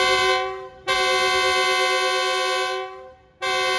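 Diesel locomotive air horn sounding the departure signal: a short blast, then a long one, then a third long blast starting near the end.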